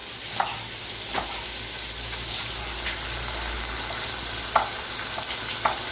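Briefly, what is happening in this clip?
Cubes of mutton sizzling in sheep's tail fat in a large steel pan: a steady frying hiss.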